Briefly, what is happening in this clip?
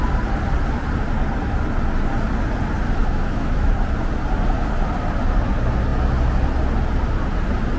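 Street traffic.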